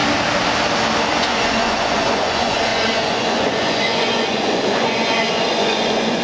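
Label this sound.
diesel locomotive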